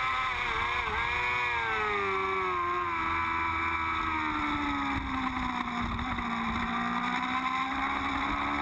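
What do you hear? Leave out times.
Yamaha R6 race bike's 600 cc inline-four engine at speed on track. The revs sag slowly through long corners and climb again on the exits.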